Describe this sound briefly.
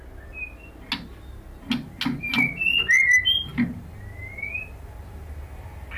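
White-rumped shama singing: four loud bursts of rising whistled phrases with sharp, high notes, with softer single whistles between them.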